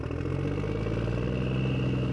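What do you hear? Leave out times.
A motor vehicle engine running and revving, its pitch rising and falling again and again.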